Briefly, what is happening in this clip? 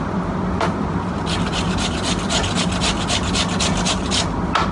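Raw potato being grated on a handheld metal grater: a long run of quick, repeated rasping strokes with two short pauses.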